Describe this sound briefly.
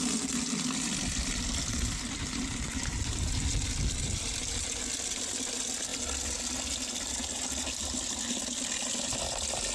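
Tap water pouring in a steady stream into a plastic bucket, a continuous rushing splash.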